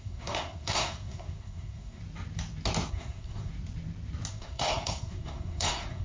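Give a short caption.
Split logs burning in a wood stove.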